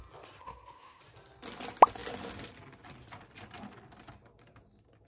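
Packaged groceries being handled: light knocks and rustles of plastic packaging and a cardboard produce box, with one short sharp pop about two seconds in.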